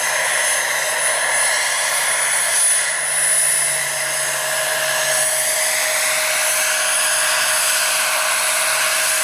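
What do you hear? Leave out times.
Turbine engine of a giant radio-controlled Bell 412 scale model helicopter running in flight: a loud, steady high whine with several pitches that glide up and down as the helicopter moves around.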